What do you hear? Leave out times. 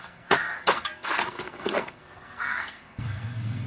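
Crows cawing several times, short separate caws.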